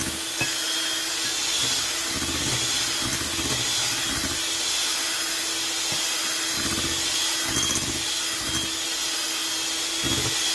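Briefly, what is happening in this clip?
Electric hand mixer running with a steady motor hum, its beaters whipping an egg-and-sugar batter in a glass bowl as oil is poured in, with irregular low knocks throughout.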